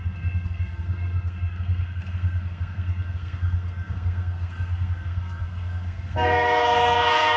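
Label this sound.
train horn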